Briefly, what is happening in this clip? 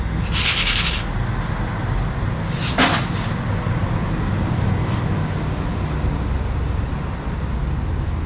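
Dry gravel and small stones being sifted and stirred: bursts of hissing grit with many small stones clicking, over a steady low hum.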